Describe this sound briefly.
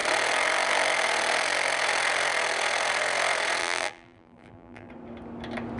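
Cordless impact driver with a 1/2-inch socket tightening the flange nylock nuts on a roof-rack mount bracket.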